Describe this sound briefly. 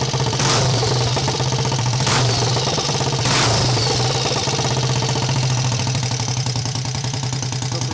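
Triumph Tiger Cub's single-cylinder four-stroke engine idling with a fast, even beat, running with no battery, its electrics fed straight from the alternator through a regulator/rectifier.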